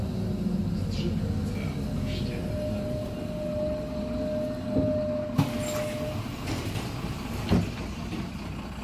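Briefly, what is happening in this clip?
MAZ 103.485 city bus, with a Mercedes-Benz engine and Allison automatic gearbox, running as it pulls to a stop, heard from inside the bus.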